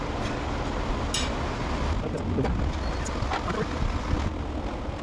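Steady low rumble of background noise with a few faint, short clicks scattered through it, the clearest about a second in.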